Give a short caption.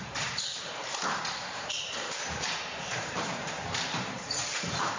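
Squash rally.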